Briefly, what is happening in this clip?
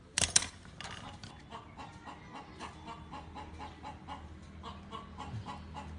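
Chickens clucking in the background.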